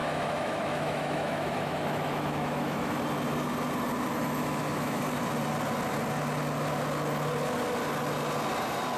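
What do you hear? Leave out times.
LHB passenger coaches of an Indian Railways Rajdhani Express rolling past a platform: a steady rumble of wheels on rail, with thin, high squealing tones from the wheels above it.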